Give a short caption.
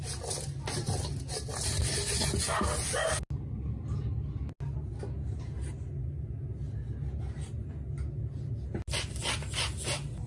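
A knife chopping on a wooden cutting board in a quick run of sharp strokes.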